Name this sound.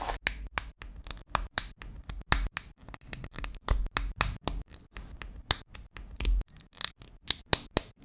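plastic model kit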